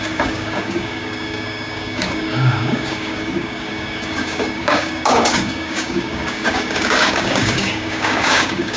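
Styrodur foam boards being shifted and pressed into place by hand: rubbing and scraping of foam on foam, with two sharp knocks in quick succession about four and a half seconds in. A steady hum runs underneath.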